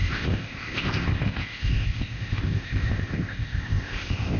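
Kona Process 153 mountain bike riding fast down a rough dirt trail: wind buffeting the microphone over a steady rumble, with many small knocks and rattles from the bike over the ground.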